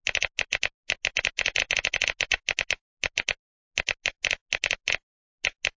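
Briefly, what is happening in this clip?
Mechanical keyboard with Kailh Box Jade clicky click-bar switches being typed on at speed.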